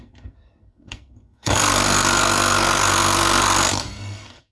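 Bosch cordless impact driver with a socket on an extension, hammering at a 12 mm cylinder-head bolt for about two seconds before its motor winds down with a falling whine.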